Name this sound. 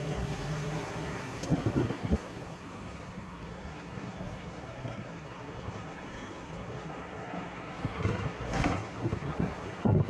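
wind noise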